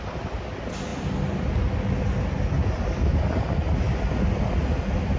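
Semi-truck diesel engines idling in a steady low rumble, with a short air-brake hiss about half a second in.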